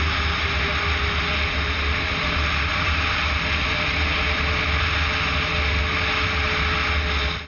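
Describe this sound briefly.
Polaris Fusion 600 two-stroke snowmobile running at speed.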